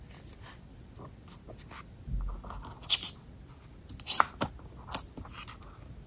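Small steel precision driver bits being handled in their foam-lined case, giving a handful of faint clicks and taps. There is a soft low thump about two seconds in.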